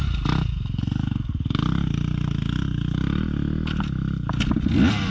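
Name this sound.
motorcycle engine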